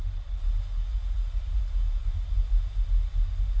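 A steady low rumble with a faint hiss above it, the recording's background noise, with no one speaking.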